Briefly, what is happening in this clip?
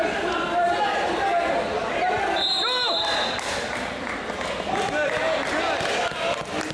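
Wrestling shoes squeaking on the mat again and again as the wrestlers scramble, in a short chirp after chirp, over voices echoing in a gym.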